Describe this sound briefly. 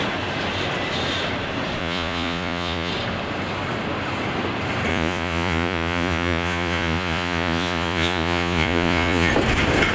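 Long freight train of autorack and covered hopper cars rolling past.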